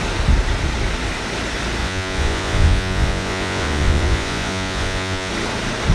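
Steady rushing background noise with an uneven low rumble.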